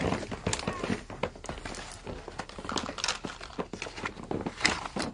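Cardboard toy box being pulled open and handled, with irregular crinkling, scraping and crackling of cardboard and packaging.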